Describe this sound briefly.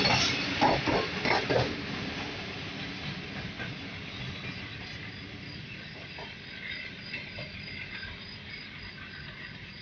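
Coaches of a passenger train running through a station at speed, wheels clacking over the rail joints.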